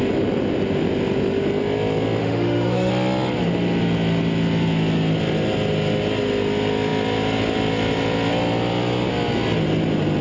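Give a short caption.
Ducati 1199 Panigale's 1198 cc Superquadro L-twin engine at racing speed, its revs climbing and dropping several times as the rider accelerates, shifts and slows through corners. Wind rushes over the fairing-mounted camera under the engine note.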